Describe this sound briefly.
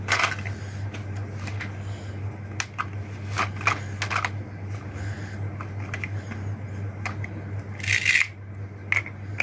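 Plastic toy fruit and vegetable pieces clattering and rattling in a plastic basket as hands rummage through them.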